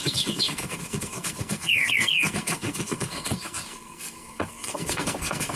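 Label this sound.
hand plane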